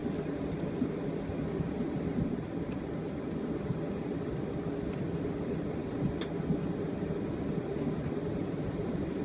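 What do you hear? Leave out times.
Inside the cabin of a Boeing 737-400 taxiing after landing: the steady rumble of its CFM56 engines at taxi idle mixed with cabin air noise, with a few faint clicks.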